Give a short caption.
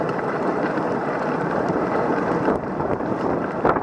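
Steady noise of a vehicle on the move.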